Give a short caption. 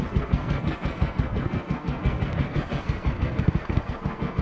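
Engine of a small outrigger fishing boat running steadily, a fast, even putter that does not change. A few faint clicks sound over it.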